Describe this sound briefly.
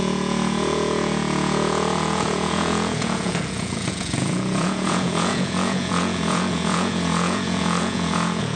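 Yamaha TW single-cylinder four-stroke engine running through an aftermarket stainless full exhaust with a short reverse-cone muffler.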